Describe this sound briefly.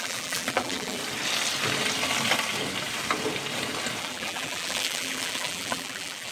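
Bacon frying in a pan over a wood fire: a steady sizzle, strong and high, full of small pops and crackles, swelling and easing a couple of times.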